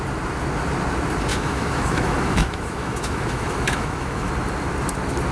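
Steady rumble and hiss of an Airbus A320's cabin in flight, with the seat-back tray-table latch clicking as it is turned by hand: one sharp click about two seconds in and a lighter one about a second later.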